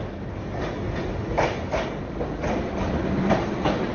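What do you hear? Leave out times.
Class 90 electric locomotive running past on its own, its wheels clicking irregularly over rail joints and pointwork with a steady rumble underneath.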